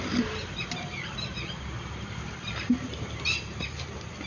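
Short high chirping calls of small animals, repeating every second or so, with one sharp knock about three seconds in, the loudest sound.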